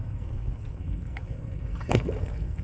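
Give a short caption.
A hooked snapper splashing and thrashing as it is lifted out of the pond on the line.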